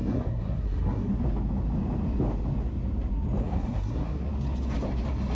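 Arrow Dynamics steel roller coaster train running along its track, a steady low rumble of the wheels with scattered clacks.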